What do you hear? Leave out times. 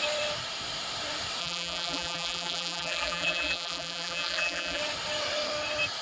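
CNC router spindle carving a relief pattern into a wooden door panel: a steady hiss of cutting with a high whine that comes and goes in short stretches as the bit moves through the wood.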